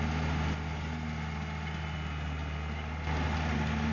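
Aquatic weed harvester's engine running with a steady low drone. It drops quieter about a second in and comes back up shortly before the end.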